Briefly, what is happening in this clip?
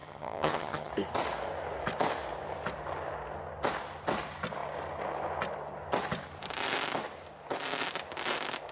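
A 19-shot, 20 mm consumer firework battery (Moon Explorer) firing. Sharp bangs follow one another with a hissing crackle between them.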